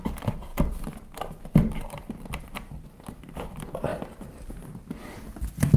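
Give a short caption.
Sheathed electrical cable being pulled and rubbing through a plastic electrical box, with rustling, scraping and scattered clicks. There are a few sharper knocks as the box is handled against the wall.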